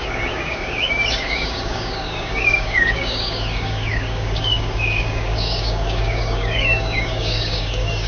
SOnidos de un amanecer en la Calera.
26 May 2013, ~05:00